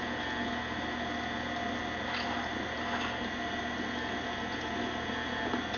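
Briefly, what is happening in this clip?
KitchenAid stand mixer running a meat-grinder attachment, a steady motor whine as rabbit meat is forced through the grinder.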